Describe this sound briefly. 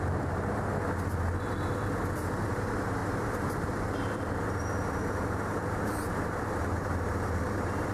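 Engine of a truck-mounted manlift running steadily at close range.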